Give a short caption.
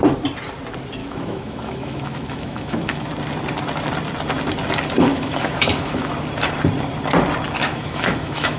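A wooden spoon stirring whole sunflower seeds in water in a stainless steel pot, knocking and scraping against the pot now and then.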